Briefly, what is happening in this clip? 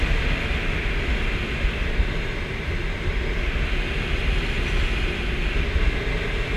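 Steady rush of air over the canopy of a Schleicher ASK 13 training glider in a circling turn, heard from inside the cockpit, with no engine.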